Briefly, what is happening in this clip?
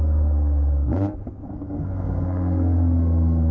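Twin-turbo S63 V8 of a heavily tuned 2019 BMW X6M with Eisenmann exhaust and Dinan mufflers, heard from outside at the rear while driving hard.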